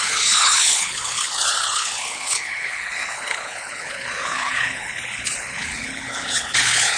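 Metal-spinning lathe turning a sheet-metal bowl blank while a hand-held spinning tool is pressed against it: a steady scraping hiss of tool on metal, with a few sharp clicks and a louder stretch near the end.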